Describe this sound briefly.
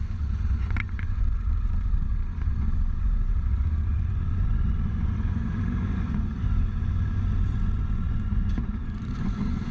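Motorcycle engine idling with a steady low throb.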